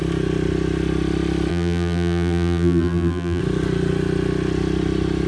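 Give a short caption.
Kawasaki KLX110 pit bike's small single-cylinder four-stroke engine running as it is ridden.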